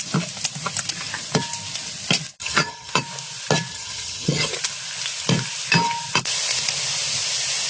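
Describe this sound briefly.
A wooden ladle stirs and knocks against a metal pan, each knock giving a short metallic ring, while chopped ginger, green chillies, curry leaves and dried red chillies fry in oil.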